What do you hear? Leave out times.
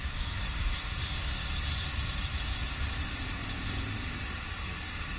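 Motorcycle engine running while riding along a road, with wind noise on the microphone.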